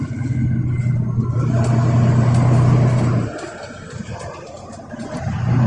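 A Volvo B9TL double-decker bus's six-cylinder diesel engine heard from inside the bus while it is under way, a steady low drone. The drone falls away for about two seconds past the midpoint, then pulls again near the end, with light clicks and rattles from the bodywork.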